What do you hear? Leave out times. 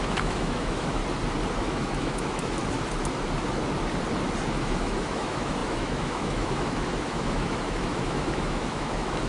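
Shallow stream running over rocks, a steady rushing of water.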